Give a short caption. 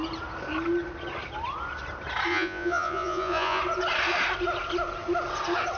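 Birds calling.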